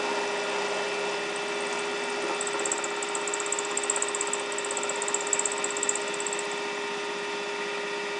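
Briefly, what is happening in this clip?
Milling machine spindle running with an end mill cutting into an aluminium tube.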